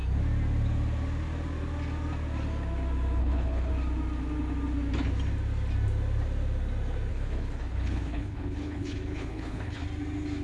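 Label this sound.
vehicle engine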